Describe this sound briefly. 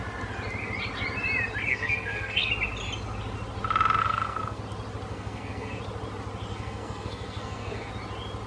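Woodpecker drumming on a hollow wooden utility pole.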